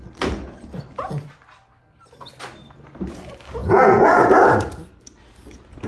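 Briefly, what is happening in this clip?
A dog barking several times.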